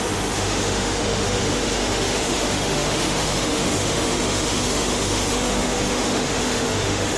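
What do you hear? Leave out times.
Foam tape coating machine running: a loud, steady rushing noise with a constant motor hum.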